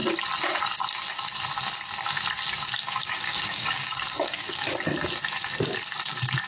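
A tempering of chana dal, urad dal and curry leaves sizzling and crackling steadily in hot sesame oil in a pan.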